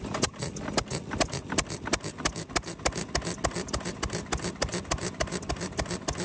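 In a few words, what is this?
stationary engine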